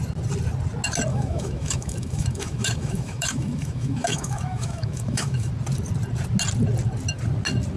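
Anchovies being mixed by hand in a glass bowl with their seasoning: scattered light clicks, about one a second, of fish and fingers against the glass, over a faint low hum.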